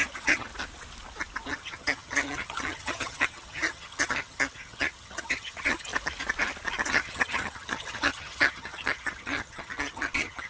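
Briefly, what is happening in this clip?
Ducks quacking, many short calls overlapping in a steady stream.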